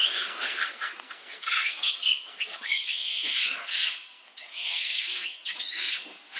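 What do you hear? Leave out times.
Macaques screaming.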